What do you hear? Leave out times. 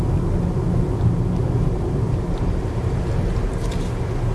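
Road and engine noise of a moving car heard inside the cabin.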